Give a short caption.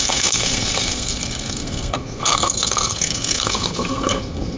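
Small plastic beads rattling and clicking as they are tipped out of twist-open plastic capsules into a motorcycle exhaust tip, with sharp clicks from the capsules being handled.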